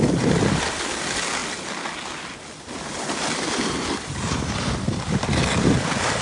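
Edges sliding and scraping over packed snow on a downhill run, mixed with wind rushing across the microphone. It is a steady rush that swells loudest in the first second and again a few seconds later.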